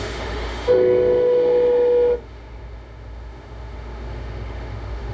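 Train horn sounding one long chord of several notes for about a second and a half, over the steady rumble of a passing train, heard through a TV's speaker.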